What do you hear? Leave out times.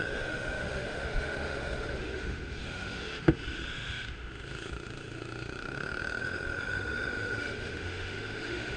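Two-stroke 65cc motocross bike engine being ridden hard, revving up and falling back over and over as the throttle opens and closes and the gears change, with other small dirt bikes running nearby.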